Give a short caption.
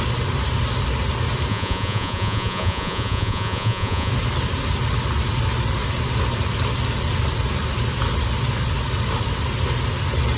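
Oil sizzling steadily in a pan as chips deep-fry, with a low steady rumble underneath.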